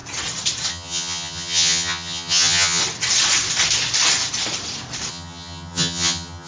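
Foil wrapper of an Upper Deck Synergy hockey card pack being torn open and crinkled by hand: a run of crackly rustles over a couple of seconds, then one more short rustle with a soft thump near the end.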